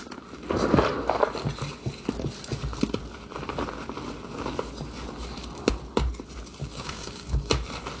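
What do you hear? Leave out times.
Hands crushing blocks of reformed gym chalk into a tub of loose chalk powder. It is a continuous run of irregular crunching and crumbling.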